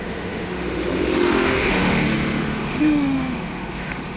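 A vehicle passing on the road, its engine and tyre noise swelling to a peak and fading. A short, low sliding tone about three seconds in is the loudest moment.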